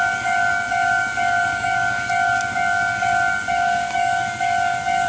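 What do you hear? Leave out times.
Japanese railway level-crossing alarm bell ringing with the barriers down, warning that a train is coming.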